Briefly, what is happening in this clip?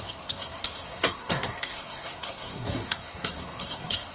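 Metal spatula clinking and scraping against a steel wok.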